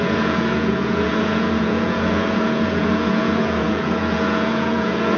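A steady, dense droning wash from the dance piece's sound score: a rushing noise under several held tones, with no beat and no break. A faint tone glides near the end.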